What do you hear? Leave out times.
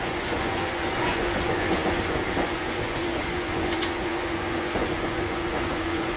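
JR 115 series 1000 subseries electric train running at a steady speed, heard from inside the car: a continuous rumble with a steady tone from the MT54 traction motors and gears, and clatter of the wheels on the track.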